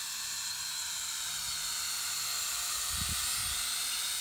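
Small beginner drone's propellers whirring in flight: a steady high whine made of several tones. A couple of short low bumps come about three seconds in.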